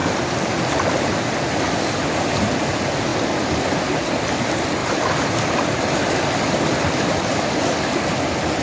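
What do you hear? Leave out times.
Fast-flowing river rushing steadily over rapids.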